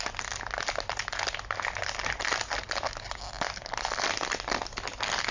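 Silver Pop Mart foil blind-box bag crinkling and crackling as hands crumple it and pick it open, a dense irregular run of rustles.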